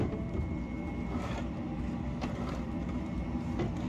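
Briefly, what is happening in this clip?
A quarter-inch wooden sheet knocking and bumping several times as it is handled and laid on the bed of a CO2 laser cutter, over a steady machine hum.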